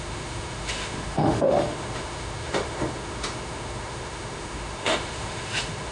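A few light clicks and taps from hands handling tools on a grand piano action on the bench: two louder knocks about a second in, then several faint ticks.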